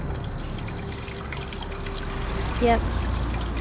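Waste water from an illegally plumbed sink and washing machine pouring and trickling steadily out of a drain pipe onto the ground: the sink discharges straight outside instead of into a sewer. A low rumble joins about halfway through.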